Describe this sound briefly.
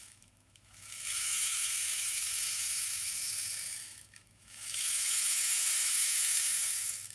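Rain stick being tipped end over end.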